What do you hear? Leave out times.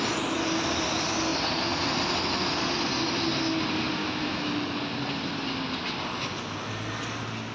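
Road traffic at a city intersection: a steady rush of engines and tyres.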